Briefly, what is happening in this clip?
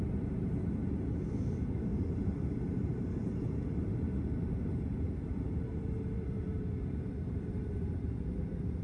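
Cabin noise of a Boeing 737-800 taxiing, heard from a window seat over the wing: a steady rumble of its CFM56 engines at taxi power and the rolling airframe.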